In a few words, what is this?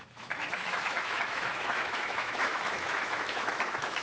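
applause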